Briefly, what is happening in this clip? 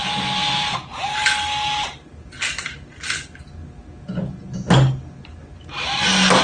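Cordless rivet gun setting blind rivets through the gussets of a robot chassis frame: four short whirring runs of its motor, each with a sharp snap as the rivet's mandrel breaks off. Light clicks of handling come in between.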